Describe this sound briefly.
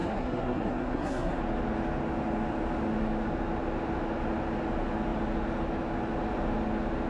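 Heavy diesel truck engines running steadily, with several short hisses of released air.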